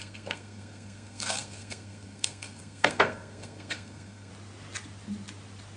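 Masking tape being torn off in short pieces and wrapped around a wire wing frame: a brief tearing rasp, crinkling paper and a few small clicks and taps.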